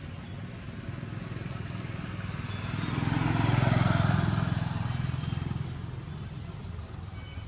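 A motor vehicle driving past on the road, growing louder to a peak about three and a half seconds in and then fading away.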